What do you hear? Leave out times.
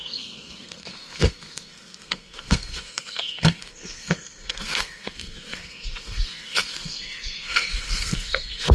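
A hand tool striking wood in single, irregularly spaced knocks.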